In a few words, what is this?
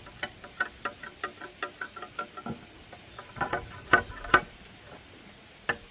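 hand saw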